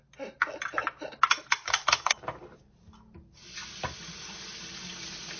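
A fork beats eggs in a ceramic cup, giving a quick run of clicks of metal against the cup. About halfway through, a steady hiss of water running from a tap starts.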